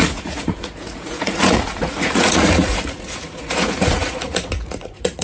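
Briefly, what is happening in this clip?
Medical supplies being packed back into a nylon EMS trauma bag: plastic-wrapped items rustling and crinkling against the fabric, with irregular clicks and knocks.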